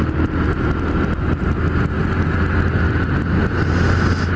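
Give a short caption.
Motorcycle engine running at cruising speed with wind noise on the rider's camera microphone.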